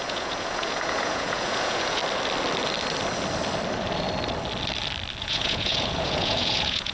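Wind rushing over the camera microphone in flight under a paraglider. About four and a half seconds in, crackling, rustling bursts come in as the gloved hand on the brake line moves close to the camera. The sound drops away suddenly just before the end.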